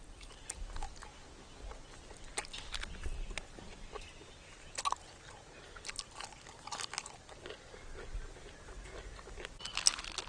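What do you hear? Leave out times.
A person biting and chewing grilled beef.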